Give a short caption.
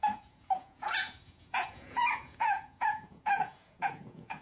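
A bulldog yapping in short, high barks.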